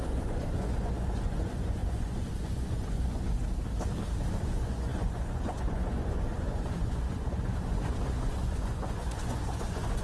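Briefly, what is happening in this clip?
Car driving slowly along a gravel forest track, heard from inside the cabin: a steady low rumble of engine and tyres on gravel, with scattered small clicks and rattles.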